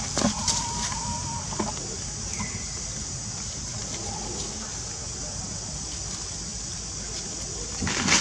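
Outdoor forest ambience: a steady high-pitched insect drone, with dry leaves crackling under monkeys moving over the ground about half a second in and again near the end. A short animal call, one held note, comes about half a second in.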